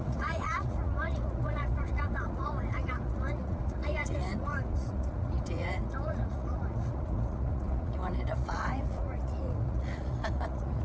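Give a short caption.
Steady low rumble of road and engine noise inside a moving vehicle's cabin, with short bits of talk over it.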